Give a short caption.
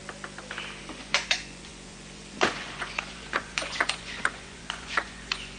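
Table tennis ball clicking.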